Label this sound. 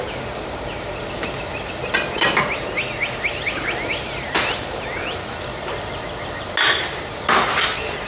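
birds, stirring stick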